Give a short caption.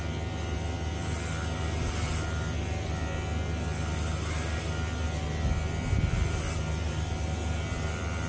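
Cordless electric hair clipper buzzing steadily as it cuts hair, with a few brief thumps.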